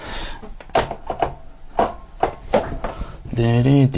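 A handful of sharp, irregularly spaced clicks from working a computer, then a short hummed vocal sound from a man near the end.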